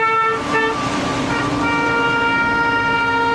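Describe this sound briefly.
Trolleybuses rolling past with horns sounding long, steady tones.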